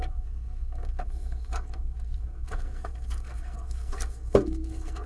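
Hands in nitrile gloves handling computer cables and pushing the front-panel audio connector onto its motherboard header: light rustling and small plastic clicks over a steady low hum, with a sharper click about four and a half seconds in followed by a brief steady tone.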